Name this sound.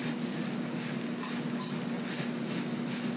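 spoon and wok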